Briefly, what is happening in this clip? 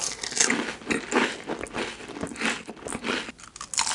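Close-miked biting and chewing of crispy fried food.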